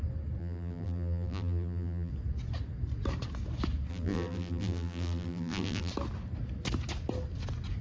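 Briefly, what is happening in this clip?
Tennis rally on a hard court.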